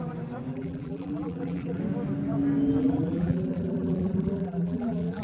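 Engines of several racing pickup trucks running on the circuit, the pitch climbing over a few seconds and then falling away as the drivers accelerate and lift.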